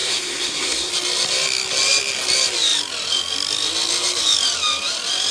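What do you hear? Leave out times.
Electric motors and gear drives of RC scale crawler trucks whining as they drive, the pitch rising and falling with the throttle.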